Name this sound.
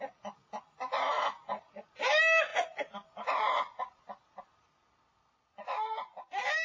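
chicken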